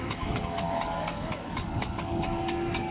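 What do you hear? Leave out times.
Fishing boat's engine running steadily under rushing wind and sea-water noise, with a humming engine tone that swells and fades several times.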